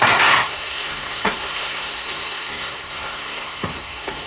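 Onion-tomato masala with green chillies, mint and coriander sizzling in oil in a pan while it is stirred, with loud spatula scrapes in the first half second and a few shorter scrapes later.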